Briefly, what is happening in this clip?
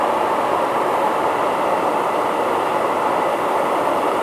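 Steady rushing noise of airflow and jet engines heard inside a KC-135 tanker in flight, from the boom operator's position during air refueling.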